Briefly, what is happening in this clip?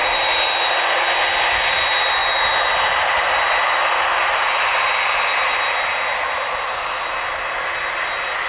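Boeing 767 airliner's twin turbofan engines running at taxi power.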